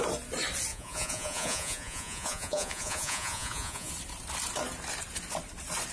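Scattered light taps, clicks and rustles of hands handling a live eel over grass and a steel basin holding plastic bottles, the sharpest click about two and a half seconds in.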